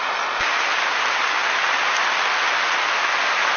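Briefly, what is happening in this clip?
Steady rain falling, an even hiss with faint scattered drop ticks.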